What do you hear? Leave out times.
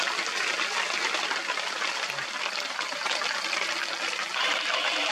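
Steady rain falling, an even, unbroken hiss.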